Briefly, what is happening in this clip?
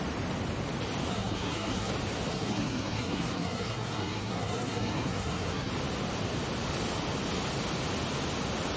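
Steady rushing of ocean waves and surf, mixed with wind on the microphone.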